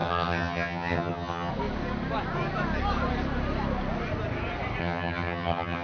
Ln., Sec., Xi’an St., Beitou Dist., Taipei City - Traditional markets